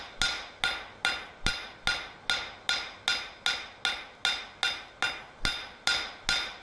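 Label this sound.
hammer and anvil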